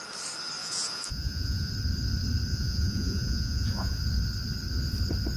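Night insects, crickets, trilling steadily at several high pitches. A low rumble comes in suddenly about a second in and runs under them.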